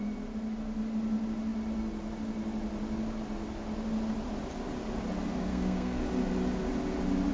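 A steady low mechanical hum made of several held tones, which shift a little lower about five seconds in.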